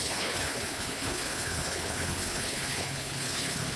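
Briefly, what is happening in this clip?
Pressure washer spraying water against the underside and wheel well of a car: a steady hiss of spray, with a low hum underneath.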